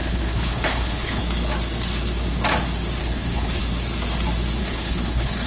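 Chopped scallion whites sizzling in hot oil in a nonstick skillet as they brown, stirred with a utensil, with two short knocks about a half and two and a half seconds in.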